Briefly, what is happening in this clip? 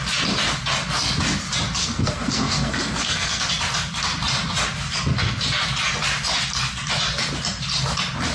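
A litter of Labrador Retriever puppies nursing from their standing mother, with rapid, continuous wet suckling and smacking clicks.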